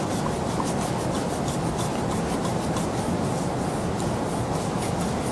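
Many quick, irregular, faint scratchy rubbing strokes over a steady low rumble of room noise.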